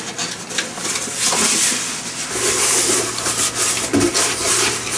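Cardboard box being handled and opened: flaps rustling and scraping, and items shifted inside, with a dull knock about four seconds in.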